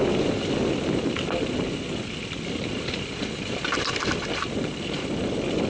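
Mountain bike rolling along a dirt forest trail: a faint low rumble of tyres over the ground, with a single click about a second in and a short burst of sharp rattles and clicks from the bike about three and a half seconds in.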